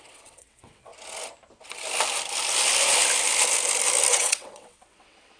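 Singer knitting machine carriage pushed across the needle bed to knit a row, its needles running through the cams in a steady mechanical rasp for about three seconds. A few light clicks come before it.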